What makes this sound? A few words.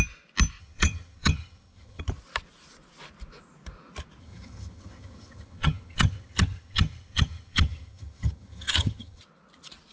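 hand saw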